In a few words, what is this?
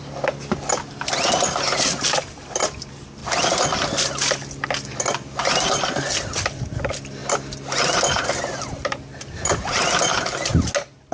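outboard pull-starter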